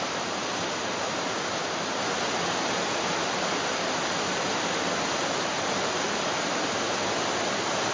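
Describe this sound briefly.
Waterfall cascading over rock.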